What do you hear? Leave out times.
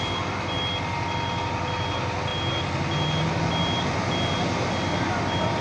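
Fire engine's diesel engine running steadily, with a high-pitched warning beeper sounding over and over while its aerial ladder is raised.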